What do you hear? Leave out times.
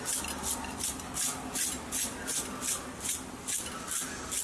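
A spice shaker of chili flakes shaken rapidly over a plate.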